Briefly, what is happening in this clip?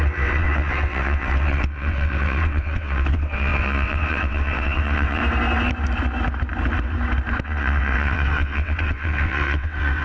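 Onboard sound of a small electric Power Racing Series kart at speed. The electric motor whines in pitch that rises and falls as the kart speeds up and slows through the corners, over a heavy rumble of wind and road noise on the microphone.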